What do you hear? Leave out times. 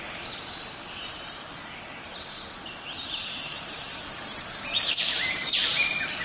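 Birds chirping over a steady background hiss.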